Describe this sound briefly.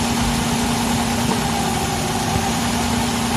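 Nissan Cefiro A32's V6 engine idling steadily, heard close up in the engine bay.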